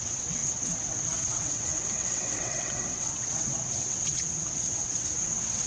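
Insects droning in one steady, high-pitched whine that does not let up.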